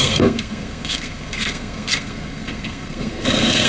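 Snap-off utility knife blade drawn along a steel ruler, slicing through a stack of paper: a soft scraping cut that ends just after the start, a sharp click, a few faint ticks, then another cutting stroke beginning near the end.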